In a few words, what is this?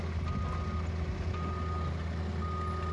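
excavator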